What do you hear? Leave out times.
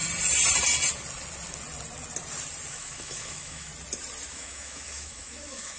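Onion-and-spice curry base sizzling in a steel wok over a wood fire, a steady hiss.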